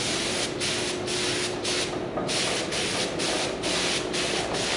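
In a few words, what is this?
spray gun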